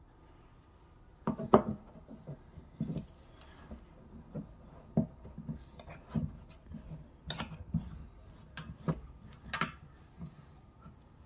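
A Teflon-taped brass spigot being handled and threaded by hand into a rain barrel's outlet fitting: an irregular run of light knocks, clicks and rubbing, starting about a second in.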